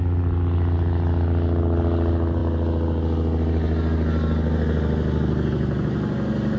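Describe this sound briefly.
Diesel semi-truck engines. First comes a loud, deep engine-brake (Jake brake) bark that slowly falls in pitch as the truck slows.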